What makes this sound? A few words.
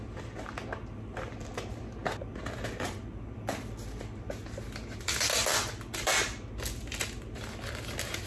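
paper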